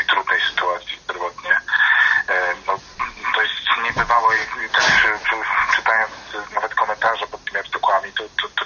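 Speech only: a man talking over a telephone line in a radio broadcast, the voice narrow and tinny.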